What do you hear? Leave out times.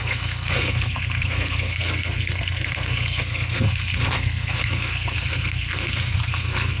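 Water trickling along an earthen field irrigation channel, with scattered clicks and rustles and a low steady hum underneath.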